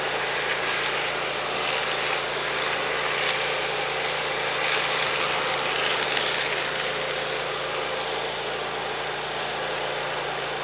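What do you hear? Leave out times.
An engine running steadily at constant speed.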